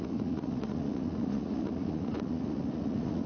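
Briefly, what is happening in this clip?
Cabin noise of an Airbus A330-300 at takeoff thrust: a steady, loud engine rumble with rushing air through the takeoff roll, liftoff and initial climb.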